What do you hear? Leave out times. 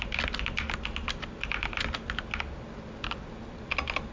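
Typing on a Drevo Gramr 84 mechanical keyboard fitted with linear Kailh Box Dark Yellow switches lubricated with a mix of Permatex and Steren lim-lub: keys clacking in quick runs of strokes with short pauses between them.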